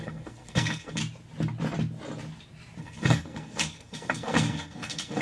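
Plastic parts of a toy transforming robot car clicking and knocking as they are twisted and folded by hand: a quick, irregular run of clicks.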